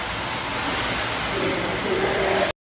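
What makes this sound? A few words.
birds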